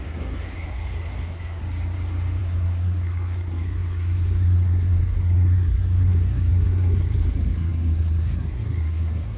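Low, steady rumble of a car engine running, swelling a little towards the middle and easing near the end, with a faint thin high whine over it.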